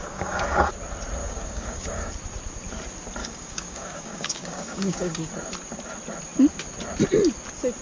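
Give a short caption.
A steady, high-pitched insect drone.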